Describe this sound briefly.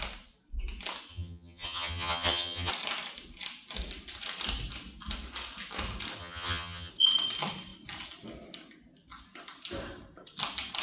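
Foil wrapper being crinkled and peeled open by hand: irregular crackling and rustling with light taps.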